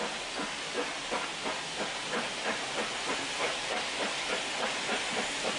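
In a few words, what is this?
steam locomotive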